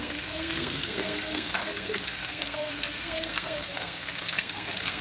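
Sliced pointed gourd (parwal) frying in oil in an iron kadai, a steady sizzle.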